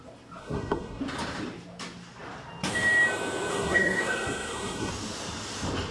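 Commuter train doors closing: a sudden clatter of the doors starting to slide, with a two-tone door chime sounding twice in alternating high and lower notes.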